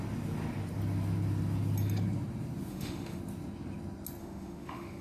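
Low steady hum that swells a little about a second in and fades back after about two and a half seconds, with a few faint clicks.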